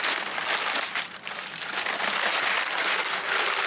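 Crumpled brown packing paper being pulled up out of a shipping box and handled, crinkling and rustling continuously, briefly quieter about halfway through.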